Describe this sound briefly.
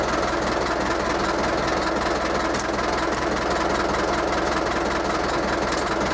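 Forklift engine running steadily at a constant speed, powering the hydraulics of a log splitter mounted on its forks.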